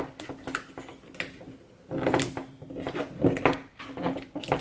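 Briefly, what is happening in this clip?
Hands working carbon-fibre vinyl wrap onto a plastic center console trim piece on a wooden bench: rubbing and crinkling of the film and irregular knocks and clicks of the plastic part against the wood, over a steady hum.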